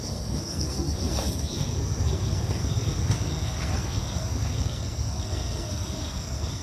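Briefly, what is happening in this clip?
Steady, high-pitched drone of insects.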